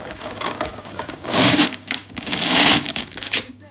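Clear plastic box packaging and tray being handled and pulled apart, crinkling and rustling, with two louder crackling bursts in the middle.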